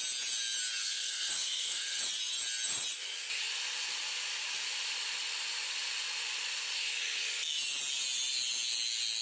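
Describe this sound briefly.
Electric angle grinder grinding a steel knife blade: a steady, loud, harsh high-pitched hiss of the disc on the metal.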